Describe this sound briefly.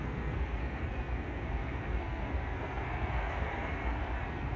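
Shinkansen bullet train running, heard from inside the passenger car: a steady deep rumble with a few faint clicks.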